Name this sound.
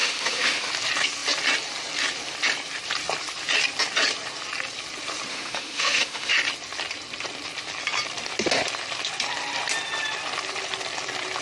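sizzling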